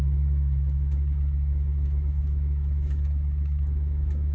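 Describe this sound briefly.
Jeep Wrangler Rubicon driving at a steady speed on a sandy dirt road: a steady, loud low drone of engine and drivetrain that holds even throughout.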